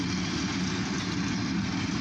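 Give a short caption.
Steady low vehicle rumble with an even hiss, heard from inside a car's cabin as a freight train of covered grain hopper cars rolls past.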